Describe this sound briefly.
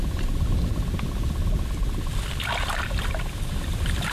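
Wind rumbling on the microphone.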